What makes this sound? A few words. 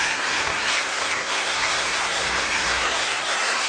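audience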